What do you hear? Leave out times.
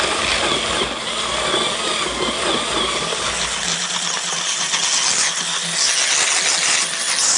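HomeSmart cordless USB-rechargeable hand mixer running steadily with its whisk attachment, beating cream cheese into a milk and lemon-gelatin mixture until smooth.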